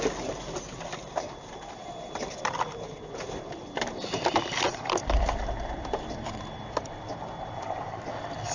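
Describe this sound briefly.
Dashcam audio from inside a semi truck's cab as it flips onto its side and slides.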